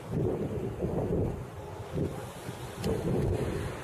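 Wind buffeting the camera microphone in irregular rumbling gusts, two long ones and a short one between them.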